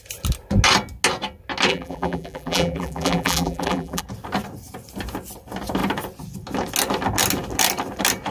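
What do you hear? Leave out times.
Socket ratchet wrench clicking as it drives in a fan-guard bolt.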